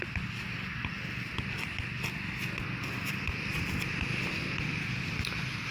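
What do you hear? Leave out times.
A football being juggled.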